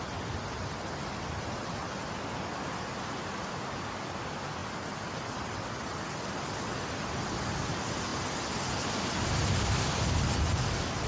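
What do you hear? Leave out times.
Winter snowstorm: a steady hiss of wind and driving snow.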